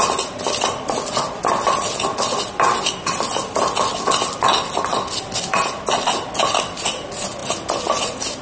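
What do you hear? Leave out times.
Pestle grinding and scraping in a stone cobek mortar, crushing fried chillies, shallots and garlic into sambal paste.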